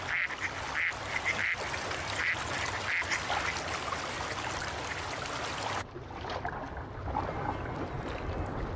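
Ducks quacking, about six short calls in the first three and a half seconds. About six seconds in the sound cuts abruptly to a dull, muffled ambience with the high end gone.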